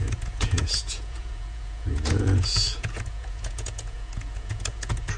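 Typing on a computer keyboard: a run of irregular keystrokes.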